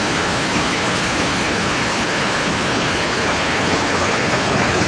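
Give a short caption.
Steady, even city traffic noise from the streets below.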